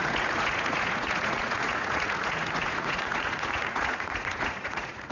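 Studio audience applauding: a dense patter of many hands clapping that fades out near the end.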